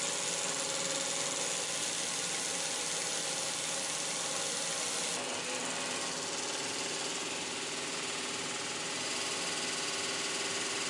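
Steady drone of an electric roller machine running as a sheepskin is worked against its rollers, with a slight change in tone about five and a half seconds in.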